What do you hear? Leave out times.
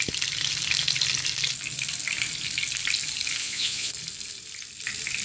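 Besan-battered fish shallow-frying in oil on a non-stick tawa.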